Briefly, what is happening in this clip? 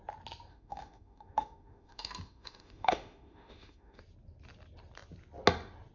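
Plastic bottles being handled on a counter: crinkling of a plastic water bottle, a cap being twisted and set down, with scattered clicks and a few sharp knocks.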